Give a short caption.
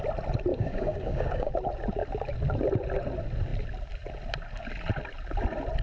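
Muffled underwater water noise at a submerged camera: gurgling, bubbling and knocks.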